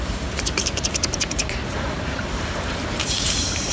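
Close rustling and a quick run of small clicks and scratches, with a steady low rumble on the microphone throughout.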